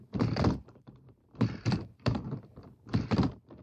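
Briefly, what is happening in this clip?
Handboard (hand-sized skateboard) being popped, flipped and landed: wooden deck and wheels clacking and thunking against a hard surface in five or so quick bursts, as in a kickflip.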